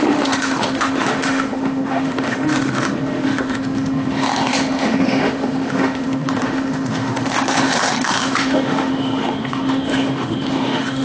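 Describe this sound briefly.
Two people biting into and chewing crisp panipuri puris filled with spiced water.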